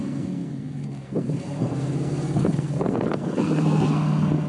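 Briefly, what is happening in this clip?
1989 Ford Bronco's engine revving hard as it accelerates away on dirt, throwing up dust, with scattered knocks and clatter.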